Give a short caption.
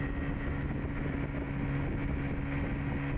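A small boat's 30-horsepower outboard motor running steadily over a constant rushing noise.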